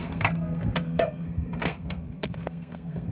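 Series of sharp plastic clicks and taps as a DVD is snapped onto the spindle of a portable DVD player and the player is handled and closed, over a steady low background hum.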